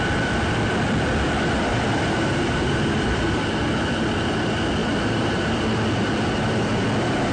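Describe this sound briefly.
JR East E233 series electric train pulling into the platform and slowing to a stop.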